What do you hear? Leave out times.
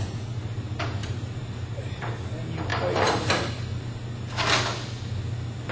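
Scattered metallic clinks and knocks of a washer, nut and hand tools being worked onto the threaded belt-tensioning rod of a steel shot-blast machine's elevator head.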